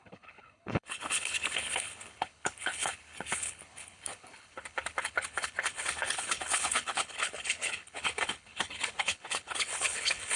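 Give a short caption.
Machete blade shaving and scraping down a bamboo stave in fast runs of short strokes, with brief pauses between runs.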